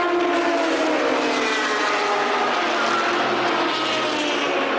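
Race car engines running loud and steady, several at once, their pitch sliding down about a second in and rising again later as cars pass.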